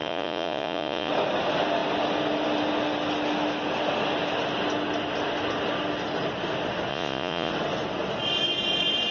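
Passenger coaches of an express train hauled by a WAP4 electric locomotive rolling past as it pulls away on departure: a steady rumble of wheels on rail, with a steady hum that fades out about six seconds in and a high tone that comes in near the end.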